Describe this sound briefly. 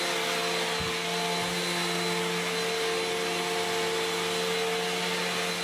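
Upright vacuum cleaner running steadily while it is pushed across carpet: a constant motor whine over hiss.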